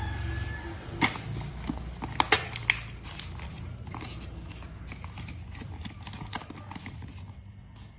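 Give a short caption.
Paper bag of soybean cat litter being torn open by hand: tearing and crinkling paper with many sharp clicks.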